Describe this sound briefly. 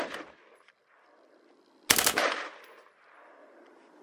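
AR-15 rifle with a bump stock firing.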